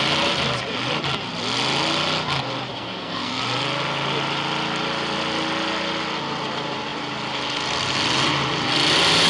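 Demolition derby cars' engines revving hard as the cars shove against each other, the pitch rising and falling, with one engine held at high revs in the middle. A loud hissing rush rises near the end.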